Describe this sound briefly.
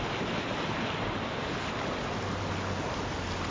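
Whitewater rapids rushing steadily around a kayak, a constant noise of fast-moving river water.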